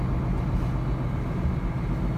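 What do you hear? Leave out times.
A vehicle engine running steadily, heard from inside the cabin, with a low hum and higher whines.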